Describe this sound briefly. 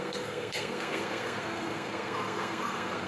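A spatula knocking and scraping against a stainless-steel pan and serving bowl as raw chicken pieces are tipped into the pan. There are several sharp taps.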